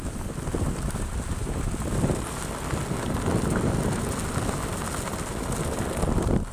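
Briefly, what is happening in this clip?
Road and wind noise of a moving car: a loud, uneven rushing rumble, heaviest in the low end, with wind on the microphone.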